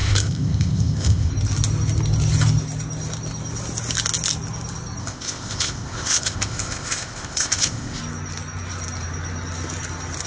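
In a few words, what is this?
puppy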